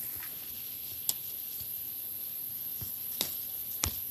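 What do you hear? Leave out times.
Green plums being picked by hand off a tree: leaves rustling and a dozen or so scattered sharp clicks and snaps from stems and handling.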